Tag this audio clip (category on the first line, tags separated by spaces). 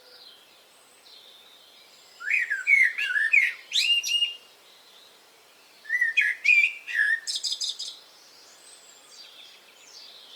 Soundscapes > Nature
France Haute-Vienne Birds Blackbird Bird